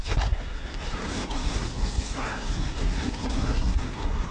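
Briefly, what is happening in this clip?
Radon Swoop enduro mountain bike riding down a wet, snowy, muddy forest trail: tyres pumped too hard roll over mud, snow and roots, with wind rumbling on the microphone and a few sharp knocks from the bike over bumps.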